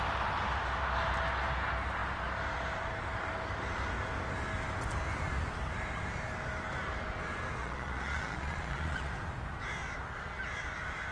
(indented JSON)
{
  "title": "Beaumont, Aire de repos de Beaumont",
  "date": "2010-03-12 14:17:00",
  "description": "France, Auvergne, road traffic, crows, trucks",
  "latitude": "46.76",
  "longitude": "3.14",
  "timezone": "Europe/Berlin"
}